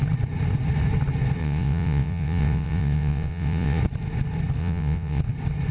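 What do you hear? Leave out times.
Steady, loud wind buffeting on a handlebar-mounted GoPro as a road bike descends at speed, a deep rushing rumble with no letup.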